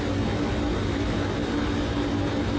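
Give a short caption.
Steady background hum and hiss with faint constant tones and no separate events.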